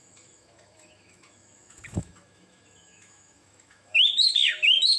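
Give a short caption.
Sooty-headed bulbul giving short, bright chirping calls.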